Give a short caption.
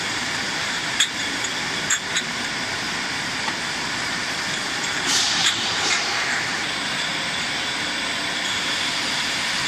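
Jar-conveyor machinery of a fruit-canning line running with a steady mechanical noise.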